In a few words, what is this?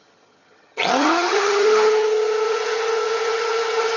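router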